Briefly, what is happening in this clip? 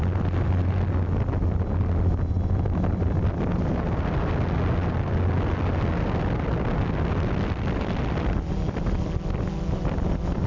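DJI Phantom 2 quadcopter's four motors and propellers heard from its onboard camera: a steady whine at low speed.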